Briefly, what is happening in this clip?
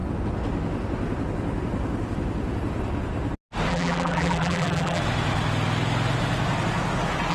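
A truck engine running steadily.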